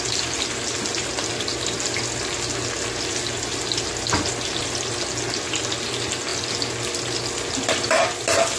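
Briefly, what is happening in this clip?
Sliced onions sizzling steadily in hot oil in a wok, crackling throughout.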